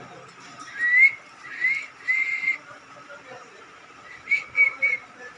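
Clear whistling: three rising whistled notes in the first three seconds, the last one held longer, then three short quick notes about four and a half seconds in.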